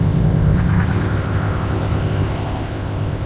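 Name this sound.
machine engine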